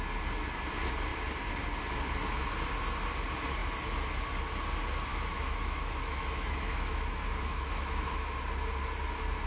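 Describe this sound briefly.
Airbus AS350 B3e helicopter in flight, its single turboshaft engine and rotor running steadily. A constant high whine sits over a heavy, deep rumble.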